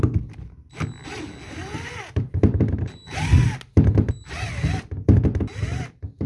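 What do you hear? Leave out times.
Cordless DeWalt drill/driver backing screws out of an air-brake valve's cover, running in several short bursts with the motor pitch rising and falling.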